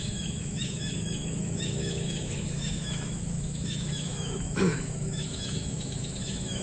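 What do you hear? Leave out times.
Steady outdoor insect chorus, crickets or similar, with a constant high buzz and faint repeated chirping.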